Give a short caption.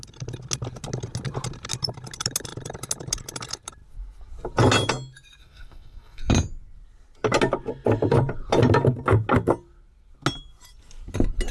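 Bursts of clinks, clicks and knocks as the plastic cover and fittings of a van's under-floor battery compartment are handled and lifted.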